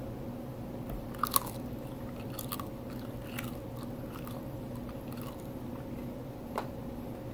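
Biting into and chewing a crisp piece of microwave-cooked bacon: a sharp double crunch of the bite about one and a half seconds in, then scattered crunches about once a second as it is chewed.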